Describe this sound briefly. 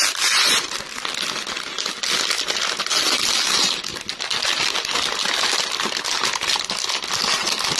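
Plastic snack wrapper crinkling and crackling continuously as hands squeeze and pull open a pack of chocolate-coated marshmallow biscuits.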